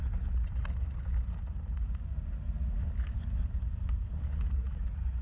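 Off-road vehicle's engine and drivetrain running with a steady low rumble as it crawls over a rocky dirt trail, heard from inside the cab, with a few light knocks as it rolls over the rocks.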